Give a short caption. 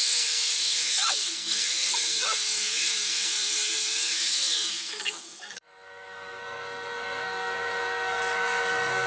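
Angle grinder with a sanding disc running against pine slats, a dense hiss over a motor whine that wavers in pitch as pressure on the wood changes.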